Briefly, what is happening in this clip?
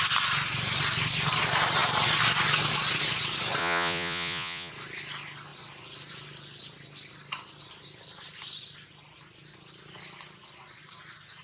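A steady, high-pitched chorus of forest insects, trilling with a fast pulse.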